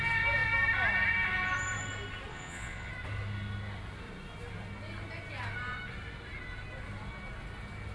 Luzhou, New Taipei City - walking in the Street
Traditional temple Festival, Traffic Noise, Binaural recordings, Sony PCM D50 + Soundman OKM II